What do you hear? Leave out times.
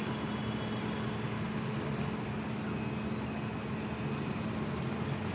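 Steady street background noise: a constant low hum with an even hiss over it, no distinct events.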